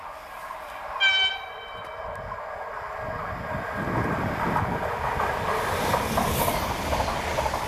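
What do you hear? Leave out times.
Freight train arriving and passing on the line.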